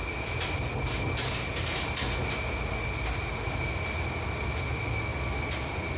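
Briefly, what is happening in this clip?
Old Seibu 2000 series electric train running, heard from inside the car: a steady rumble under a motor whine that holds one pitch.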